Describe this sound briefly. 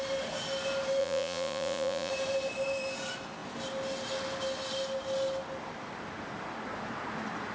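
Tatra KT4 articulated tram approaching and running past on its rails, a steady rumble of wheels and motors.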